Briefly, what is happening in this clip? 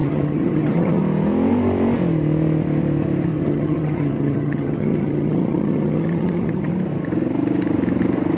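Dirt-bike engine running under way, its pitch rising and falling again and again as it is revved and shifted through the gears.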